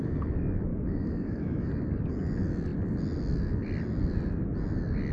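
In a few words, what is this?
crow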